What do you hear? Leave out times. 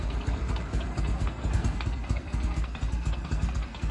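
1992 Harley-Davidson FLSTC Heritage Softail Classic's carbureted V-twin, fitted with an aftermarket exhaust, cranking on the starter.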